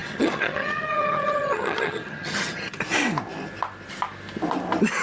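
Kitten yowling while wrestling with a hand. One long drawn-out yowl comes about half a second in and drops in pitch at its end, followed by a shorter falling cry. A run of sharp clicks and taps comes near the end.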